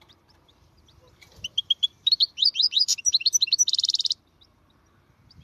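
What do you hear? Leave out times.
European goldfinch singing.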